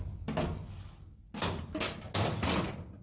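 Aluminium spar assembly knocking and clattering against the aluminium airframe as it is set into place: a run of short knocks over the first three seconds, the loudest about two and a half seconds in.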